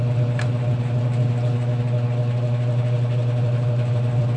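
Steady low electrical hum of a running ceiling fan's motor, with one faint click about half a second in.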